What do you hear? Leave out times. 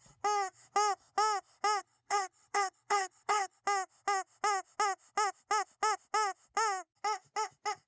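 Rubber chicken toy squeezed over and over.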